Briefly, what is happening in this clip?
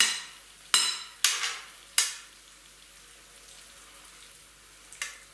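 A metal fork scraping and knocking against a frying pan as pasta is pushed out of it.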